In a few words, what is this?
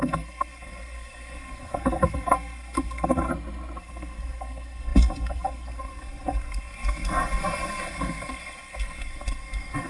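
kayak water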